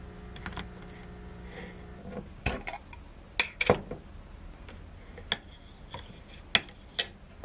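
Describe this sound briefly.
Kitchen clatter: a silicone spatula scraping and tapping on a square nonstick egg pan and a ceramic plate as scrambled eggs are stirred and slid out, with scattered sharp clinks and knocks of dishes.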